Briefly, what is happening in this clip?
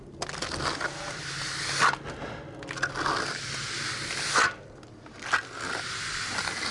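A plasterer's darby scraping across a fresh, still-soft stucco base coat in repeated long strokes. It is truing the coat flush and plumb, cutting down the high spots.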